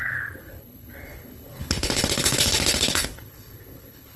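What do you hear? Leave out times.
Small plastic toy kitchen pieces handled and knocked against each other in about six short bursts of rapid clicking and rattling.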